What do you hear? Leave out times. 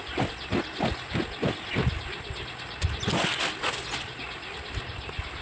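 Paddy rice being tossed and shaken in a woven winnowing basket (soop).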